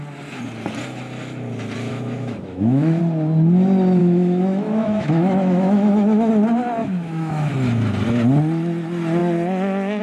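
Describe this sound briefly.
Off-road rally car's engine driven hard: the revs climb in steps through gear changes, fall away, and climb again several times.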